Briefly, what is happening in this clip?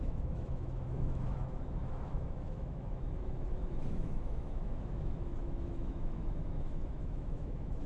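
Inside a moving Volvo B8RLE single-deck bus: steady road and tyre noise with the 7.7-litre six-cylinder diesel pulling, its note changing pitch now and then. There are occasional knocks and rattles from the bodywork.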